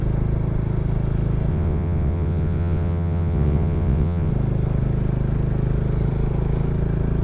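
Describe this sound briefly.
Bajaj Dominar 400 motorcycle's single-cylinder engine running steadily while riding.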